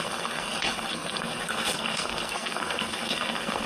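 Dakdoritang (spicy braised chicken stew) bubbling as it simmers in a frying pan, a steady hiss full of small pops. A metal spoon knocks sharply against the pan about a second in, with a few lighter clicks after it as sauce is scooped up to taste.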